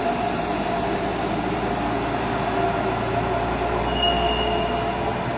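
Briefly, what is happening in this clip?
Freight train wagons rolling slowly over the tracks, their wheels squealing steadily in several tones.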